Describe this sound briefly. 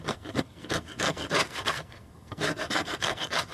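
Flat metal scraper blade scraping dried pigeon droppings off the bottom of a metal tray, in rapid rasping strokes that come in uneven bursts.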